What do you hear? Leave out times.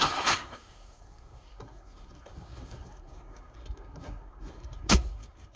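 Plastic centre dash trim and the screws behind it being worked loose by hand. Irregular clicks, knocks and rattles of trim and hand tools, with a few louder knocks scattered through.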